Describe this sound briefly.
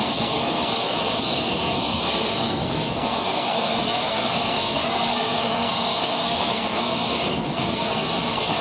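Container wagons of a freight train rolling past at about 65 km/h very close by: a loud, steady rumble and rattle of steel wheels on the rails.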